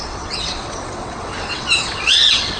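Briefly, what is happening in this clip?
Rose-ringed parakeets and other birds calling.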